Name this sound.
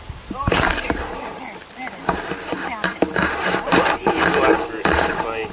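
voices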